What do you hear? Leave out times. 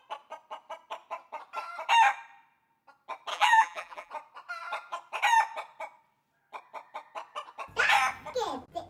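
A hen clucking in quick runs of short clucks, broken by three louder rising squawks. It sounds thin, with no low end.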